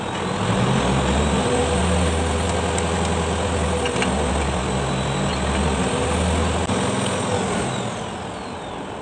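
A motor vehicle engine running, swelling about half a second in and fading away near the end, with a thin high whine that climbs and later slides back down.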